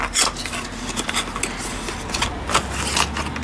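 Plastic and cardboard packaging being handled: a clear plastic box and its cardboard insert pulled apart, giving a scattering of sharp clicks and scrapes over a low hum.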